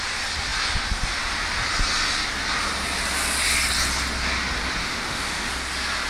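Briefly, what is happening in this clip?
Distant BR Standard 9F two-cylinder steam locomotive working hard as it pulls away.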